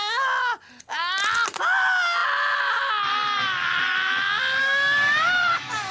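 A man screaming in pain as his fingers are bent back in a finger lock. One short cry breaks off just under half a second in, and a long held scream follows, rising in pitch at the end before cutting off.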